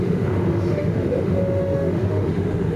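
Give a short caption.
Steady cabin noise inside a McDonnell Douglas MD-11 airliner taxiing after landing: the engines and airflow make a low, even drone with a constant humming tone.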